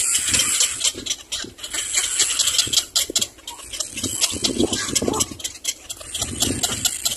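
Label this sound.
cormorant chick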